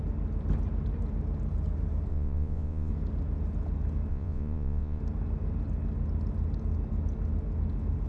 water drips from a hydrant, positioning of a steel girder by using an excavator, some welding
the city, the country & me: november 1, 2013